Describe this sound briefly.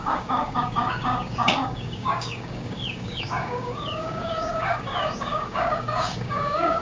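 Chickens clucking and giving short chirping calls on and off, over a steady low hum.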